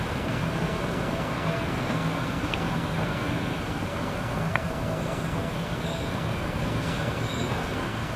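Jet airliner running on the ground: a steady drone with a low hum and a fainter higher tone, and a few short faint high chirps over it.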